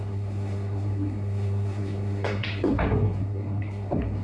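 Pool balls clacking together on a billiard table: a quick cluster of sharp clacks about two and a half to three seconds in, then one more click about a second later, over a steady low hum.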